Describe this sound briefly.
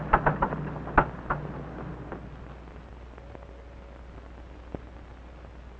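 Single-engine aircraft's engine and propeller running loud and steady close by.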